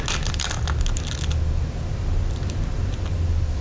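Sharp clicks and cracks of a quail eggshell being cut open with a clear plastic quail-egg cutter: a quick run in the first second and a half, then a few fainter clicks, over a steady low hum.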